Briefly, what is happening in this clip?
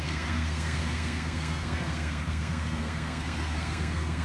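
Boat's outboard motor running steadily at low speed.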